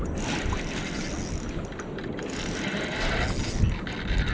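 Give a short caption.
A fishing reel being wound in.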